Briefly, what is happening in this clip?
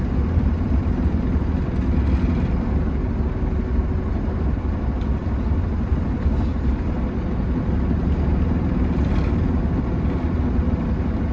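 Optare Versa single-deck bus heard from inside the passenger cabin.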